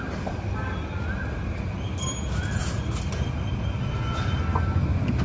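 Roadside street-stall ambience: a steady low traffic rumble, with faint short chirps repeating about once a second and a few light clicks about halfway through.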